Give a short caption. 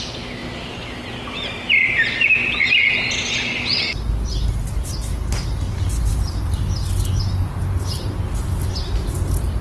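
Small birds singing and chirping, with two louder bursts of rapid repeated notes. Before and after the birdsong come soft clicks of a small knife cutting onion and cucumber.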